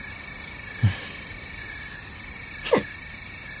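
Night-time cricket ambience: a steady, high, even chirring. A short low sound comes about a second in, and a brief falling sound near the three-second mark.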